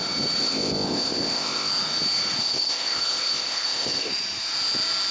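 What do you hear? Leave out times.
Belt-CP electric RC helicopter hovering and manoeuvring, its motor and rotor giving a steady high whine, with gusts of wind buffeting the microphone.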